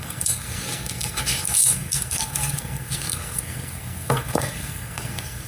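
A few short, sharp clicks and light clinks of small hard objects being handled, the loudest just before two seconds in: a tobacco pipe being set down and a small glass jar of pipe tobacco being picked up.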